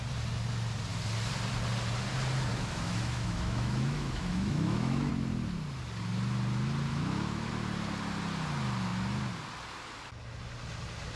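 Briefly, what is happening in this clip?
Four-wheel-drive engines pushing through a flooded creek crossing over the steady rush of fast-flowing water.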